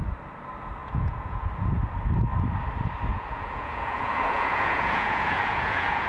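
Wind buffeting the microphone in low gusts. From about four seconds in, a passenger train passes at speed: a steady rushing of wheels on rail with a whine over it.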